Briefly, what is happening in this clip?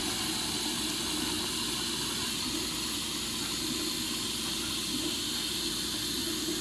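Water being poured from a container into a pot of chopped vegetables, a steady running and splashing flow.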